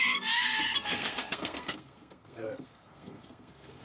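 A rooster crowing, its long call ending in a falling note about half a second in. A quick run of sharp clicks follows about a second in, then it goes quieter.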